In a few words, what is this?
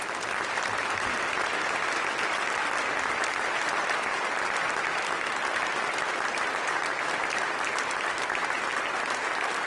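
applause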